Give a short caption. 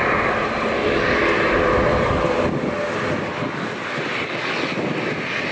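Aircraft engines running.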